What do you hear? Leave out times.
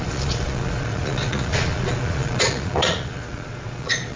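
Steel wrench working a nut down onto a terminal stud of a 42MT heavy-duty starter: light rapid metal ticking that fades out.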